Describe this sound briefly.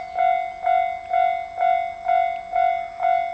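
Japanese railway level-crossing warning bell ringing steadily while the crossing is active.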